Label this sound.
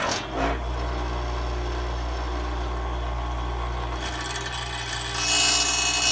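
grinding wheel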